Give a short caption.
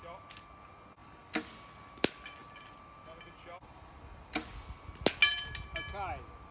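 Cricket bat striking balls fed by a bowling machine.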